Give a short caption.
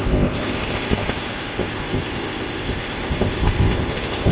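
Mini excavator's diesel engine running steadily.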